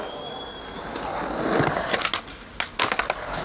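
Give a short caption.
Skateboard wheels rolling, with a string of sharp clacks as the board hits the ground again and again through the run.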